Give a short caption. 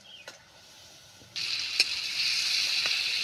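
Sliced tomatoes frying in hot oil in a wok over a wood fire.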